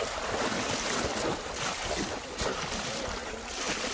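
Shallow river water splashing and sloshing as a person wades and runs through it, slamming a bamboo plunge-basket fish trap down into the water, with a few sharper splashes.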